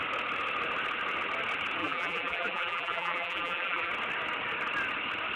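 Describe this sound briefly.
Yellow school bus engine idling close by: a steady, unbroken drone.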